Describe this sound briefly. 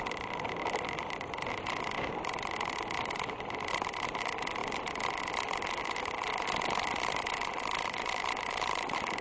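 Mountain bike rolling along a gravel dirt road, heard from a camera mounted on the bike: a steady rush of tyre and wind noise with constant small clicks and rattles from the loose gravel and the frame, and a steady whine running under it.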